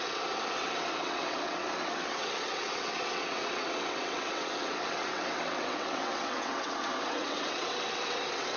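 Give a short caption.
Small engine of a walk-behind crawler pesticide sprayer running steadily while driving its spray pump.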